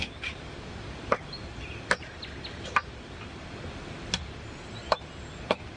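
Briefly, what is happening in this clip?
Hatchet chopping short lengths of wood on the ground.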